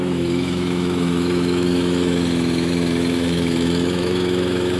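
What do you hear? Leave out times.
Makita walk-behind lawn mower's Briggs & Stratton 675 series 163cc single-cylinder four-stroke engine running steadily while cutting grass, growing gradually louder as the mower comes closer.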